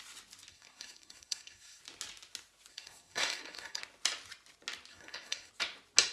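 Tarot cards being handled and shuffled by hand: a run of short rustles, flicks and soft slaps, the loudest a little past halfway.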